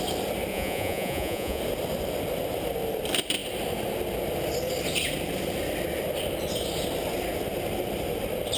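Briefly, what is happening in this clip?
Go-kart engine running with wind rush on a helmet-mounted camera as the kart is driven around the track and into the pit lane.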